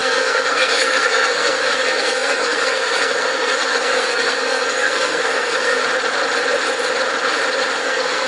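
Metal lathe running steadily while a parting tool is fed into a turning tube to cut off a thin spacer washer: a constant machine hum with cutting noise over it.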